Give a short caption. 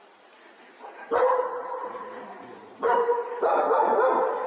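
A dog barking over and over.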